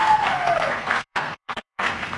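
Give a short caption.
Crowd applauding and cheering.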